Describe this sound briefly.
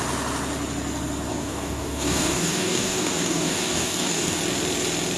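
Rice combine harvester's diesel engine running steadily.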